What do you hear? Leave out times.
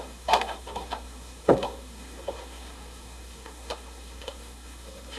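Scattered light clicks and ticks of small plastic and metal parts handled by hand as a threaded pushrod is turned into plastic ProLink-style link ends.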